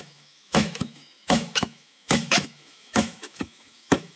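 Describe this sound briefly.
Machete chopping bamboo.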